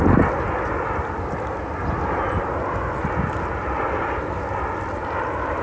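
A jet airliner's engines make a steady, rushing roar as it flies past low. A brief, louder low rumble comes in the first half-second.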